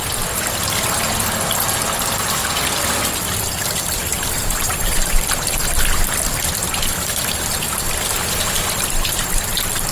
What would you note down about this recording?
A recording made of a fountain trickling water. Recorded with a Zoom H4n.